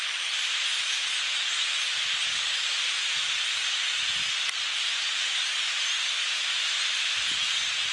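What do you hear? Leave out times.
Massed chatter of a huge flock of common grackles, thousands of calls blending into a steady high hiss.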